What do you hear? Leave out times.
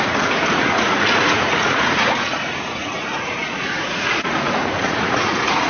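Hockey skates scraping and carving across the ice.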